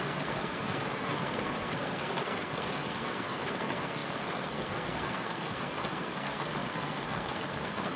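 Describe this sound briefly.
Steady rain, an even hiss with no breaks or pauses.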